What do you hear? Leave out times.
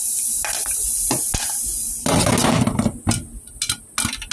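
Popcorn kernels heating in hot oil in a stainless-steel pot.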